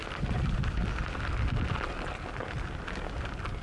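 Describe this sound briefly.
Footsteps through tall grass: rustling and scattered small clicks.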